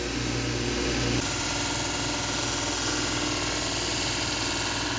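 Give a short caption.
Bucktool belt grinder running with a steel knife blade pressed against the abrasive belt in a bevel jig, grinding the bevel with a steady rasping hiss over the motor's hum. The sound shifts abruptly in level several times.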